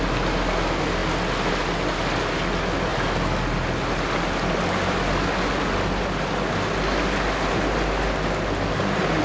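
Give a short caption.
Steady rushing noise of water and wind from a boat under way, with the low drone of the boat's motor underneath.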